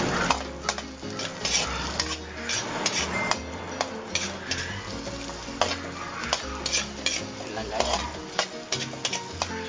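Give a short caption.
Metal spatula scraping and tapping against an aluminium wok, stir-frying sliced carrots, red bell pepper and onion in a little hot oil, with a light sizzle under the strokes.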